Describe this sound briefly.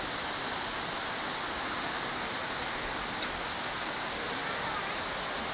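Torrential rain pouring down, a dense, steady hiss.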